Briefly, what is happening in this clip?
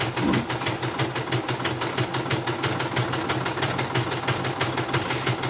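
CNY portable computerised embroidery machine stitching steadily, its needle running in a rapid, even rhythm. It is a test stitch-out after servicing, with the thread tension set so the thread runs without breaking.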